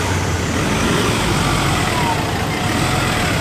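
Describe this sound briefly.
Ford Ranger 4x4 ute's diesel engine running steadily while it crawls over a rocky dirt track.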